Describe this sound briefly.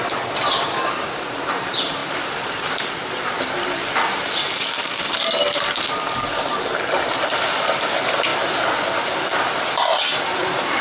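A bhatura deep-frying in hot oil in a cast-iron kadhai, sizzling steadily, with a perforated slotted spoon scraping and tapping in the pan.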